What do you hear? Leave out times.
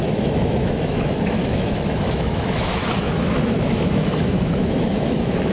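Roadside traffic noise under heavy wind on the microphone.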